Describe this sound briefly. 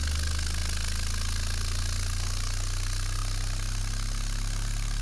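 A Sundown Audio NSv6 24-inch subwoofer driven hard with a steady, loud low bass tone and a hiss over it. Little mechanical noise comes from the driver.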